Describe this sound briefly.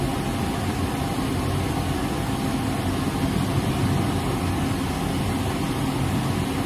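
Mobile cremation furnace running, a steady machine hum as its loading tray slides into the chamber.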